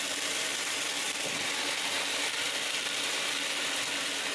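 Oil sizzling steadily in a hot frying pan.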